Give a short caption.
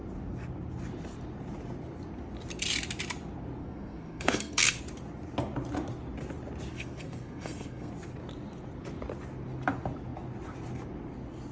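Packaging and product parts being handled and cut open: scattered small clicks and rustles.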